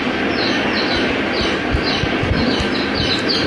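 Small birds chirping: short, high, falling chirps repeating several times a second over a steady hiss, with a few soft low knocks about halfway through.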